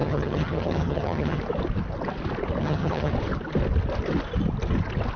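Wind buffeting the microphone, with water splashing against a kayak's hull as it moves across choppy water.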